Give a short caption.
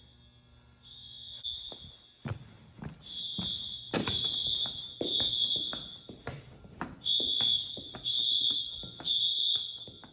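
High-pitched Wheelock fire alarm horns sounding during an alarm test, beeping in repeated groups of three with short pauses between groups.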